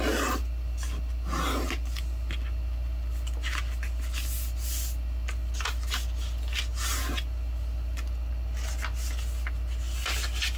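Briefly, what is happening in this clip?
A sheet of paper being folded by hand on a table: scattered rustles, soft rubbing as creases are smoothed, and sharp crackles of the paper.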